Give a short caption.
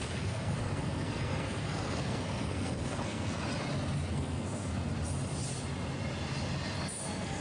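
Double-stack intermodal freight cars rolling past: a steady rumble of steel wheels on the rails, with scattered short clicks and squeaks.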